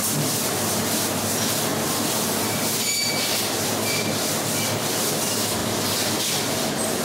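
A board duster wiping chalk writing off a chalkboard in a series of irregular rubbing strokes, the strongest about three seconds in.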